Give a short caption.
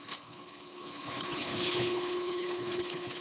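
WAFIOS BM6 CNC wire bending machine running through its bending cycles.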